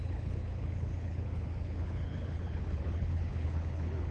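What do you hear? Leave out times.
Street traffic.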